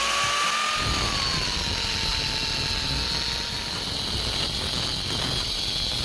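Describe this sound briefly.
Angle grinder with an abrasive cut-off disc cutting through a steel angle bar, with a steady grinding hiss.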